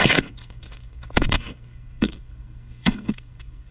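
Handling noise from hands bumping and rubbing the recording device close to its microphone: rustling at the start, a loud knock about one and a half seconds in, then a few lighter clicks and a loud knock at the very end.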